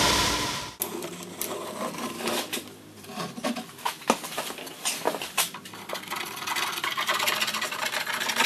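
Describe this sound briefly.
Edge belt sander running steadily with a constant hum while a thin wooden strip is sanded on its belt.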